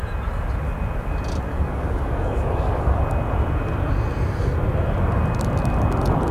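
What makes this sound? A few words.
jet engine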